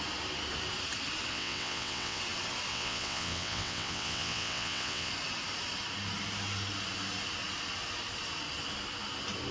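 Hydraulic powder compacting press running: a steady hiss-like noise from its hydraulic pump unit, with a low hum that comes in twice, about three and six seconds in. A single sharp click near the end.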